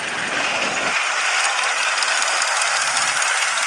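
Miniature ride-on live-steam locomotive running past close by: a steady hissing rattle of the working engine and its wheels on the rails, getting louder in the first second as it nears.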